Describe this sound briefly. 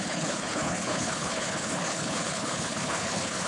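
An engine running steadily at an even speed, a continuous hum with no breaks.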